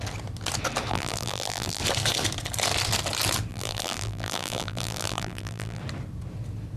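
A Topps Series 2 baseball card pack wrapper being torn open and crinkled by hand: a quick run of sharp tearing and crinkling noises that stops about three-quarters of the way through.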